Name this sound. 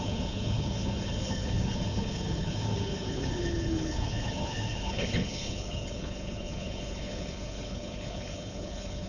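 train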